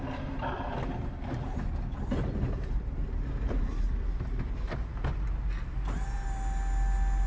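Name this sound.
tow truck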